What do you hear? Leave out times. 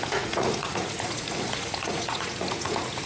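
A metal spoon stirring spice powders into curd (yogurt) in a plastic bowl, with irregular scrapes and taps against the bowl's sides.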